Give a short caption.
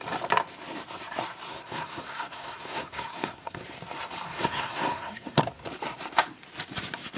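Kitchen paper towel rubbed and wiped over the plastic body of a model locomotive to dry it after cleaning.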